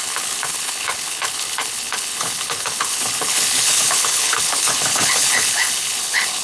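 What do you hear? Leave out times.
Diced Spam and chopped green onions sizzling in grape seed oil in a nonstick frying pan on high heat. A wooden spatula stirs them.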